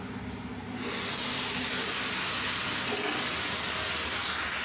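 Potato, cauliflower and green bean masala fry sizzling in a kadai over a low steady hum, the sizzle growing louder about half a second in, with a short clink a little past halfway.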